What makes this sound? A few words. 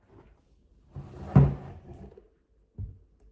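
kettle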